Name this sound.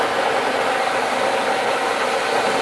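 lottery machine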